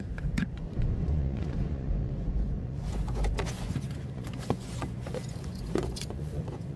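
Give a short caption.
Parked car with a low rumble, heard from inside the cabin, and a string of clicks and knocks as doors are opened and shut.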